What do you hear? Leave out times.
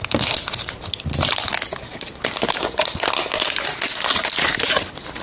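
Wrapper of a surprise egg being torn open and crinkled by hand: irregular crackling and tearing.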